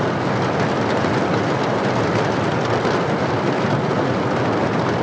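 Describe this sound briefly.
Steady rain-sound background: an even, unbroken hiss of falling rain at a low level.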